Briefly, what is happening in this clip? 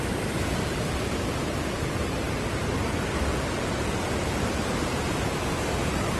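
Large waterfall and whitewater river rushing, a loud steady, unbroken wash of water sound.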